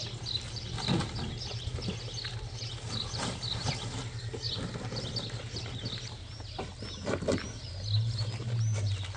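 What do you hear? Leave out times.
Small birds chirping over and over.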